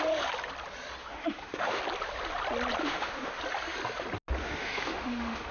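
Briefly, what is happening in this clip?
River water rushing and splashing as a person wades through it, pushing a large metal pan along with a bamboo pole.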